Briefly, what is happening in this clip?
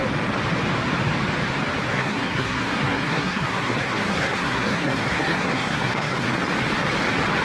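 A heavy hailstorm coming down steadily, a dense, even hiss of hailstones and rain hitting the ground.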